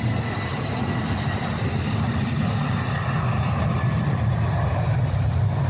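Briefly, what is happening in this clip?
Twin CFM56 turbofan engines of a Boeing P-8A Poseidon running at taxi power as the jet rolls along the runway. A steady low rumble with a faint high whine that gradually grows louder.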